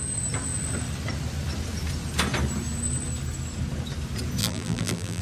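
Small electric motor and gearbox of a toy radio-controlled tracked dump truck running as it drives over sand, a steady low hum with a few sharp clicks.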